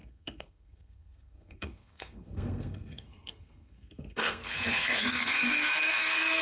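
A few light handling clicks and knocks. Then, about four seconds in, a handheld electric rotary tool starts, winds up briefly and runs steadily as it cleans the remaining old gasket off the metal flange of a tractor's front-axle portal housing.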